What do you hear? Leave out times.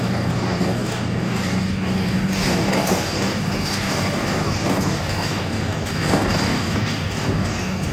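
Bus engine running and road noise heard from inside the cabin, the low engine hum shifting in pitch now and then, with a few knocks and rattles.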